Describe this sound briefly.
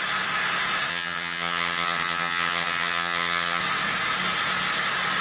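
Model BNSF diesel locomotive running steadily, its engine sound played through the model's small speaker, with faint ticks from the model train on the track.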